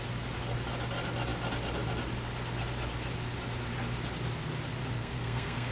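Pencil sketching on paper: faint, steady scratching of graphite strokes.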